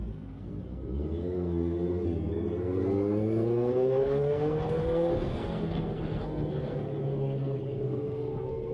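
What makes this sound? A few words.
motorcycle engine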